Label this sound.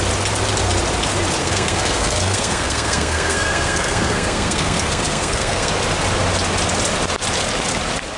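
rain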